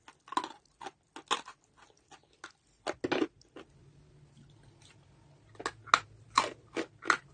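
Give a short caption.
Hard, crumbly pink chalk bitten and chewed close to the microphone.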